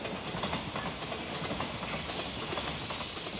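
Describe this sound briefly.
Long freight train of container wagons hauled by an EF210 'Momotaro' electric locomotive passing close by.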